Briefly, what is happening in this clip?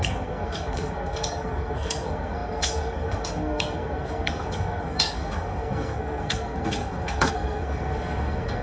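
Cooking utensils and dishes clinking: irregular light clicks, a few of them sharper, over a steady low background noise.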